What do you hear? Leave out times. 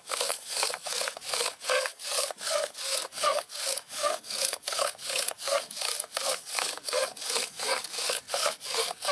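Bow drill in steady use.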